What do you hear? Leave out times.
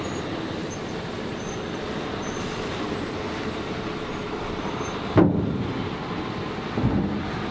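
MAN three-axle dump truck's diesel engine running as the truck drives slowly onto a car ferry, a steady engine and tyre noise.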